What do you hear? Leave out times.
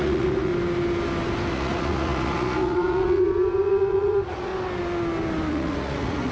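Onboard sound of a liter-class sportbike engine running at high revs on a race track, its pitch rising and falling slowly with the throttle, over a rush of wind noise.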